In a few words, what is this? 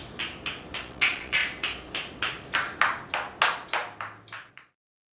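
marionette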